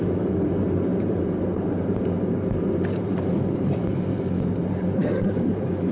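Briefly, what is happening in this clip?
Steady low hum and rumble of an old recording's background.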